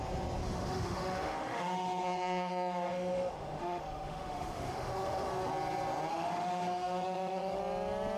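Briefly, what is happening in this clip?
Small two-stroke minimoto (pocket bike) engines racing at high revs, the pitch climbing under acceleration and falling back again and again as the bikes brake and accelerate through the corners. The engine nearest the microphone dominates, with wind noise over it.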